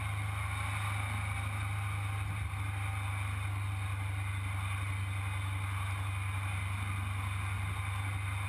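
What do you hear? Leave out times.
Sandrail engine running steadily as the buggy cruises, with wind noise over the open frame.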